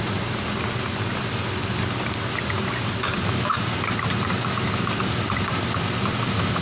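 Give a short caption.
Steady hiss of a portable butane gas burner heating a copper ladle.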